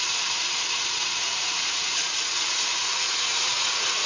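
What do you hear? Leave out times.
Sawmill band saw headrig running with a steady whine.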